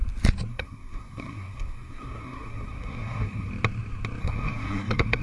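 Dirt bike engine running and revving up and down as it rides, heard up close from a bike-mounted camera. Sharp clicks and knocks sound repeatedly over it, the loudest less than half a second in.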